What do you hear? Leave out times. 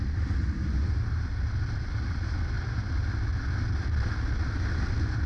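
Yamaha Ténéré adventure motorcycle riding at steady cruising speed.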